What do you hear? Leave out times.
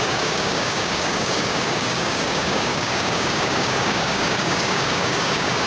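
Heavy rain falling steadily on a concrete street and running off a roof edge, an even hiss.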